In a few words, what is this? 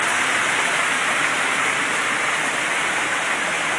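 fountain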